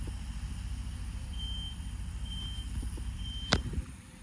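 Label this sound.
beeping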